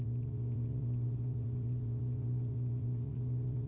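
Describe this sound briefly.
Steady low electrical hum with a ladder of evenly spaced overtones, unchanging throughout.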